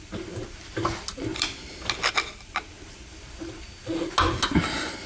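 A screwdriver tip prying and scraping at a corroded connector on an A/C thermal switch, making scattered small clicks and scrapes. The sharpest comes about four and a half seconds in. The connector is stuck fast by corrosion.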